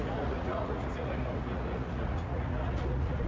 Wild Goose Meeting House, N Tejon St, Colorado Springs, CO, USA - Wild Goose Meeting House
Cars and conversation outside of the Wild Goose. Eating and drinking noises can also be heard. Recorded with ZOOM H4N Pro with a dead cat.
14 May 2018